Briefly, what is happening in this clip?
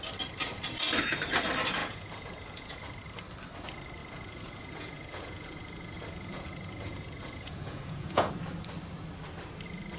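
Metal clicks, scrapes and rattles of hedge trimmer blade bars, gearbox parts and hand tools being handled and fitted.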